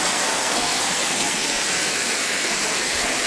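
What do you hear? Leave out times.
Shallow stream flowing over a rocky bed, water rushing and splashing through small spills between the stones in a steady, even noise.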